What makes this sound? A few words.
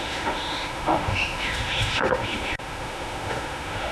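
outdoor ambience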